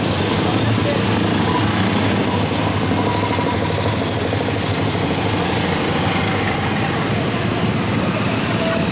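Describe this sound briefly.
A steady engine drone with indistinct voices mixed in, holding an even level with no sudden events.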